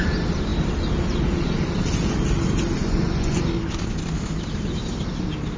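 Outdoor farm ambience: a steady low background noise with one short rising bird chirp just after the start and a few faint bird calls.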